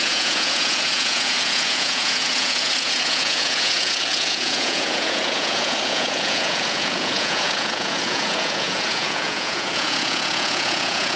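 Piston propeller aircraft engine running steadily at low power as the plane taxis.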